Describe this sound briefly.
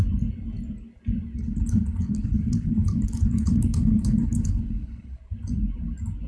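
Typing on a computer keyboard: irregular key clicks over a low, dull thudding that stops briefly a few times.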